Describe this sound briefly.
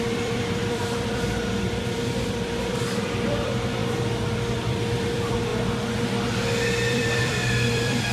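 Steady din of woodworking machinery running in a cabinet factory.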